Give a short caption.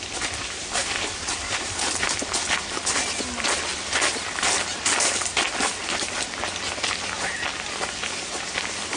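Footsteps walking on stone paving, a long series of crisp, unevenly spaced steps.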